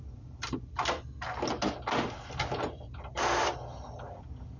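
HP DeskJet 3634 printer's cartridge carriage moving into the ink access position after power-on: a run of mechanical clicks and clacks, the loudest a little after one and a half seconds in, then a brief whir of the carriage motor about three seconds in.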